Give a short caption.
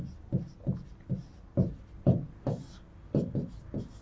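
Marker pen writing on a whiteboard.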